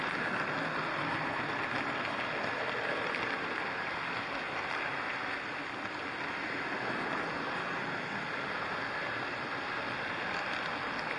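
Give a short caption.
HO scale model train running along the track, heard from a camera riding on it: a steady rolling rumble of wheels and motor, with an occasional click.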